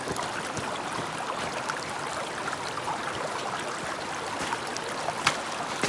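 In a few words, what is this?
stream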